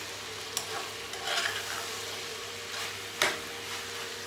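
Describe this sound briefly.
Diced pork sizzling in a pot while a metal spoon stirs it, with irregular knocks and scrapes of the spoon against the pot.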